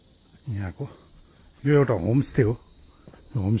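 A steady high-pitched insect chorus running throughout, with a person's voice breaking in for a few short phrases, the loudest about two seconds in and again near the end.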